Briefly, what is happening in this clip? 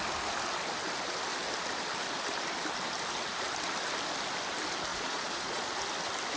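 Shallow creek rushing steadily over rocks and a fallen log.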